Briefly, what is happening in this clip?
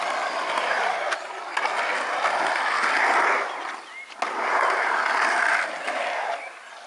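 Skateboard rolling and carving around a concrete bowl.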